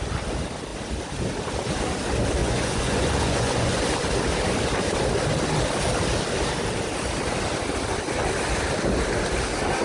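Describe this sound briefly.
Category 5 hurricane winds blowing with driving rain, in loud gusts with wind buffeting the microphone.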